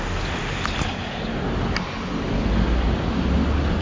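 Steady low engine rumble with wind noise on the microphone; a deeper drone swells a little over halfway through.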